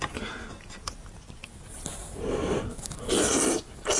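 Spicy instant noodles being slurped off chopsticks: a few breathy slurps in the second half, the loudest about three and a half seconds in and a short sharp one just after four seconds, with a few soft clicks before them.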